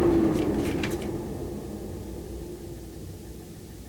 The central heating in Nova Scotian houses is not by radiators but by warm air blown through vents in each room. It's a completely different sounding system to get used to late at night and in the early morning. The contrast between 'on' and 'off' is the contrast between awake and sleep.
Halifax, NS, Canada, 21 October 2015, ~06:00